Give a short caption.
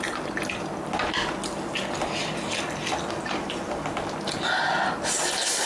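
A person slurping spicy mala instant noodles in three long pulls.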